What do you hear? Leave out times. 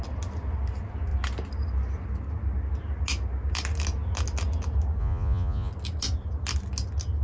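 Flint Ridge flint being pressure flaked.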